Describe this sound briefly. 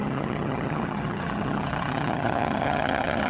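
Airbus H145M twin-turbine military helicopter flying low and close.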